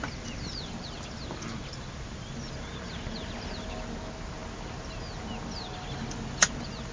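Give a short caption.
Many short, high, falling bird chirps over a steady low rumble.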